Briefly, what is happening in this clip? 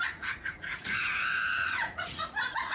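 A French bulldog and a bully-breed puppy squabbling: a rapid run of short, high yaps and snarls.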